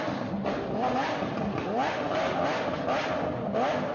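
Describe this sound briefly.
Lamborghini Aventador SV's V12 revved over and over in quick rising blips.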